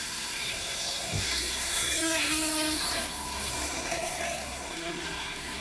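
Motorboat engine running at low speed, a steady hum with a pitched whine. The whine's pitch slides slowly down and then jumps back up about two and a half seconds in. A single short knock sounds about a second in.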